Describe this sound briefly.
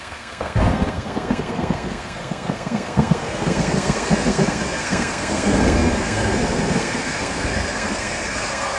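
Thunder.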